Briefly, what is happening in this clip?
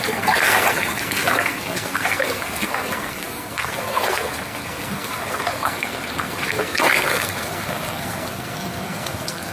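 Knee-deep floodwater sloshing and splashing as someone wades through it.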